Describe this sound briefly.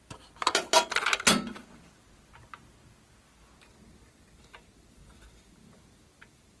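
Clicks and metallic clatter from handling a metal pencil case and pulling caps off small cosmetic tubes, in several bursts separated by quiet gaps.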